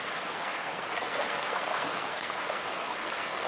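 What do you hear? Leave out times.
Shallow creek water running steadily over gravel and rocks.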